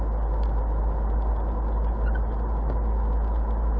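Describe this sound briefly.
Steady road and engine noise inside a car driving at about 50 km/h, heard through a dashcam's microphone, with a heavy low rumble.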